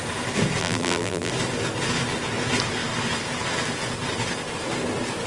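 Black Cat Bellagio Fountain ground fountain firework burning: a steady rushing hiss of spraying sparks, densely peppered with small crackles.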